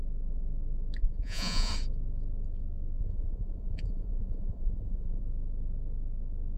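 A tearful woman sniffles once, with a brief catch of voice, about one and a half seconds in, over a steady low hum.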